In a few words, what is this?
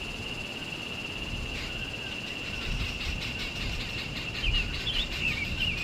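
bird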